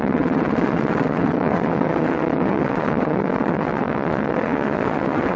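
2012 Yamaha WR450F single-cylinder four-stroke dirt-bike engine running hard under load on a hill climb, heard close from the bike, with rushing noise on top.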